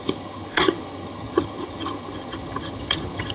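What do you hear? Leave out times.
Tiny spatula stirring a thick creamy mixture in a small glass bowl.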